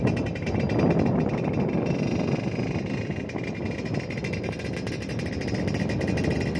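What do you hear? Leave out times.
Motorcycle engines running at road speed with a fast, rough exhaust beat.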